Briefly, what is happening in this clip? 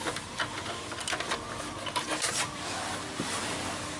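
Irregular clicks, knocks and scraping from gloved hands working on the wire connectors and heating-element terminals inside the control compartment of a Thermex IF 50 V electric water heater.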